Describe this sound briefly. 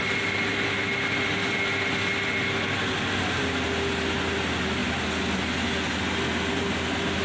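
Diesel engine of a heavy logging machine running steadily with a constant hum and drone.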